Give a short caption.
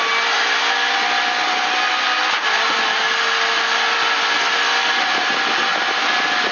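Opel Corsa B rally car's engine running hard at full throttle in a high gear, heard from inside the cabin over a steady hiss of gravel under the tyres.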